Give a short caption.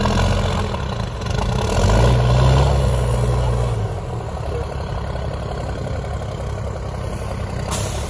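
MAN TGS 8x8 trial truck's diesel engine working under load in off-road mud.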